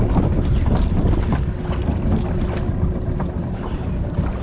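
Wind rushing over the microphone and choppy water slapping against the hull of a small fishing boat, with scattered light knocks and a faint steady hum underneath.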